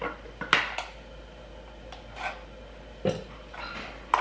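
Kitchen clatter while smoothie ingredients are put together: a string of short, sharp clinks and knocks at irregular intervals, about eight in all, as a bag of ingredients and utensils are handled over a stainless-steel bowl.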